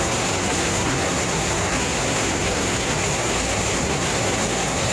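Steady hiss of heavy rain, with water pouring off the eaves and the rush of a flooded creek.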